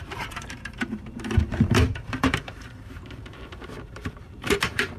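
Hard plastic parts of a Dyson DC33's clear dust bin and cyclone assembly clicking and rattling as they are fitted back together, with a sharp click about two seconds in and a quick run of three clicks near the end.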